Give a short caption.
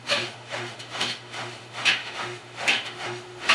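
Miele Touchtronic W3033 front-loading washer speeding its drum up toward spin: a few loud knocks.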